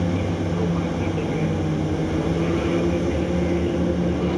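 Diesel engines of a Hitachi EX3600 mining excavator and a loaded haul truck running with a steady deep drone.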